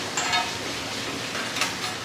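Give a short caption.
Metal spatulas clinking and scraping on a steel flat-top griddle as diced scallops are stir-fried and scooped up, in irregular strokes over a light steady sizzle.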